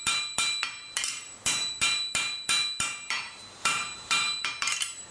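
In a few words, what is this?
hammer on anvil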